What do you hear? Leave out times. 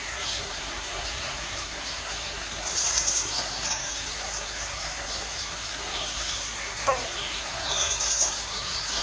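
Steady hiss of rain and running stream water with songbirds.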